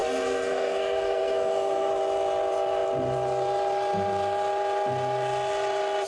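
Steam locomotive whistle sounding one long, steady chord of several tones for nearly seven seconds, then cutting off into a steady rushing noise.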